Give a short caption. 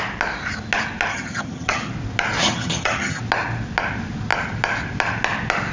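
Chalk writing on a blackboard.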